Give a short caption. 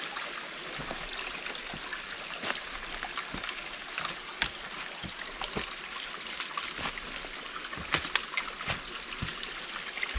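Steady rushing of running water, with scattered faint clicks and knocks.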